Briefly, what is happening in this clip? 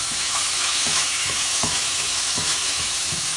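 Celery, pineapple and mushroom pieces sizzling in a hot stainless steel pan while a wooden spatula stirs them, knocking and scraping against the pan.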